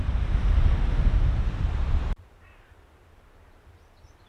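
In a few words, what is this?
wind and surf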